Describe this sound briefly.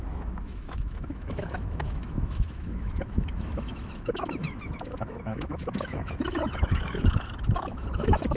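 Scattered small clicks and taps of hands and a tool working at a classic Mini's rear light cluster, fastening its small nuts and screws through the rear panel.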